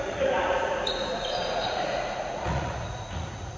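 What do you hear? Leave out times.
Volleyball rally in a large gym: repeated sharp hits of the ball off players' hands and arms, ringing in the hall, with players' indistinct calls and chatter.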